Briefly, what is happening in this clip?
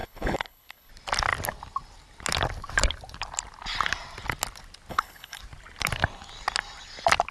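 Underwater sound picked up by a submerged camera over a coral reef. Scattered sharp clicks and knocks come first.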